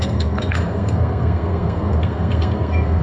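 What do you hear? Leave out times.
Irregular metallic strikes and clinks at a blacksmith's anvil as a hot bar of phosphorus iron is cut with a chisel and the pieces are shifted with tongs.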